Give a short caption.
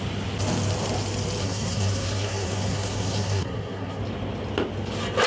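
French fries frying in a deep fryer's basket, the oil hissing and sizzling.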